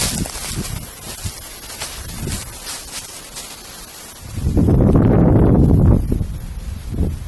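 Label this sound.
footsteps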